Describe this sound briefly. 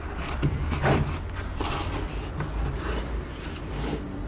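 Cotton-gloved hands handling a Rolex watch box: a foam pad lifted off a cardboard outer box, and a green presentation box rubbed and slid inside it. Soft rustling and rubbing with scattered light knocks.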